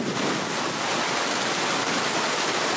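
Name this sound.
rain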